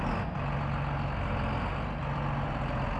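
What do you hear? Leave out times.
John Deere 8200 tractor's six-cylinder diesel engine running steadily.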